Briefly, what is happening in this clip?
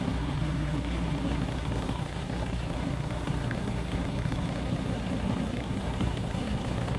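Timbery M120 portable bandsaw mill running steadily, its engine holding a constant note as the blade cuts through a pine log.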